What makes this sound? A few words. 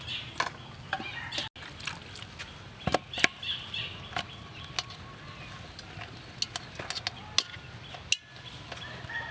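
rooster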